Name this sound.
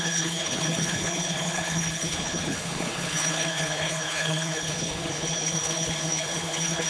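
drone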